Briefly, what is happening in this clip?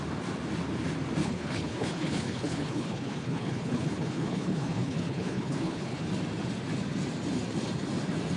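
Freight train's hopper and tank cars rolling past at a grade crossing: a steady rumble with wheels clicking over the rail joints.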